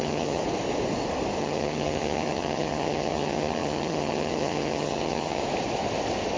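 Fast, shallow river water rushing through rapids close to the microphone: a steady, even rush.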